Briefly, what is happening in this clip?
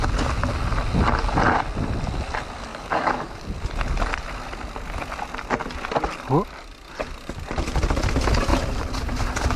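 Canyon Neuron full-suspension mountain bike descending a rough trail: tyres crunching over dirt, stones and dry leaves, with the bike rattling and knocking over bumps and a steady low wind rumble on the microphone.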